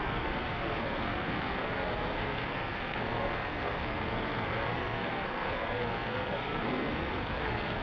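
Heavy rain falling steadily on the street and rooftops, an even hiss with no breaks.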